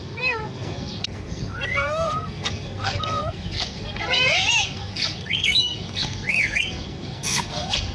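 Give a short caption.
Several Indian ringneck parakeets chirping and chattering in a quick run of short up-and-down whistled calls.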